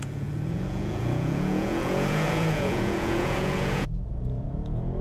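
The BMW 750i xDrive's 4.4-litre twin-turbo V8 under a full-throttle kick-down, heard from inside the cabin: the revs climb hard, dipping briefly at the upshifts and climbing again. A rushing hiss over the engine cuts off abruptly about four seconds in, leaving the engine note rising.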